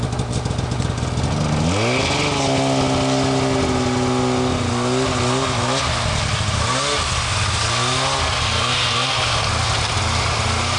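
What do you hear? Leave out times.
Two-stroke Arctic Cat snowmobiles, a Crossfire 600 twin and a ZRT 800 triple, running and revving as they pass.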